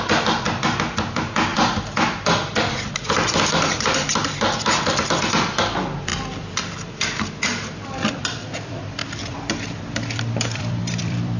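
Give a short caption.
Two metal spatulas chopping and scraping rolled-ice-cream mix on a frozen steel pan.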